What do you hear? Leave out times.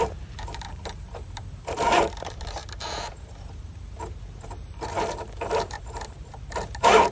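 Radio-controlled rock crawler's electric motor and geared drivetrain whining in short bursts of throttle as it climbs a rock slab, with its tyres scraping on the rock.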